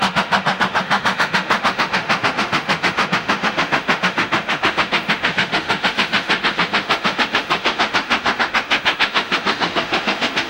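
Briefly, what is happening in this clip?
GWR Hall class 4-6-0 steam locomotive No. 4920 Dumbleton Hall hauling a passenger train, its exhaust beats rapid and even, fading gradually as it draws away.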